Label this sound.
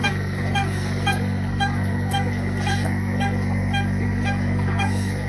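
patient monitor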